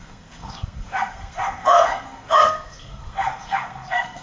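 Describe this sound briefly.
A dog barking in bouts.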